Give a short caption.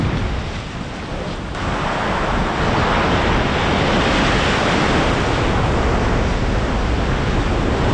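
Wind noise on the microphone throughout.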